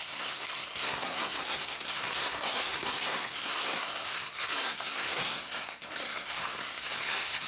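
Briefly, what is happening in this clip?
White packing paper being crumpled and pulled apart by hand: a continuous, uneven crinkling and crackling rustle.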